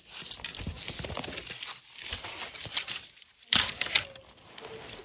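Small plastic toy pieces and packaging being handled: irregular rustling and clicking, with a sharp knock about three and a half seconds in.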